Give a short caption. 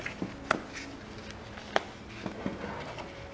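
Plastic lens of an Oakley A Frame snow goggle being worked out of its flexible frame by gloved hands. Irregular sharp clicks and snaps of the lens edge against the frame, with scraping and handling noise.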